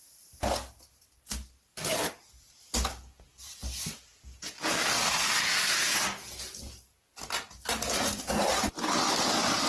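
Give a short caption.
Hand plastering: a steel trowel scraping and scooping wet cement-lime plaster and smearing it onto a block wall.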